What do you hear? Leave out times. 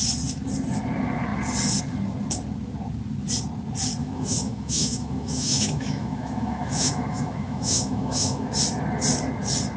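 Fine-tooth comb drawn through short, thick coily hair in quick repeated strokes, each a short scratchy swish, coming in runs with short pauses between. A low steady hum sits underneath.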